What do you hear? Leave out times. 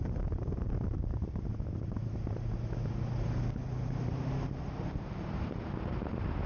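Subaru WRX's turbocharged flat-four engine being driven hard through an autocross course.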